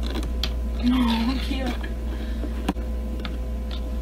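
Scattered light taps and clicks of a cat's paws and claws against the glass of a lizard terrarium, with one sharper knock about three seconds in, over a steady low hum.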